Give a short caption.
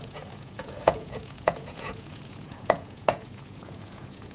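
Okra-and-egg omelette frying in oil in a frying pan with a quiet sizzle, while a spatula taps and scrapes against the pan at irregular moments.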